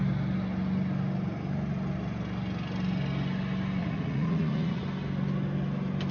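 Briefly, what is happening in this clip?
A steady low mechanical hum with a slightly wavering pitch, like a motor running without a break.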